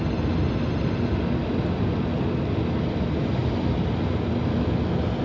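Steady road and wind noise of a car travelling at highway speed, heard from inside the car: a constant low rumble with hiss.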